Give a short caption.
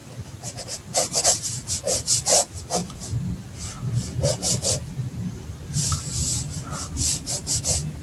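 Pencil sketching on paper: faint, quick, light scratching strokes in several short runs.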